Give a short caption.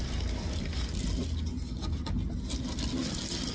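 Plastic wrapping and cardboard packing rustling as a cookware lid is unpacked from its box, with a few light knocks of handling.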